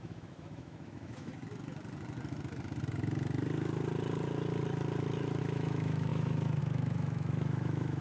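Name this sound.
motorcycle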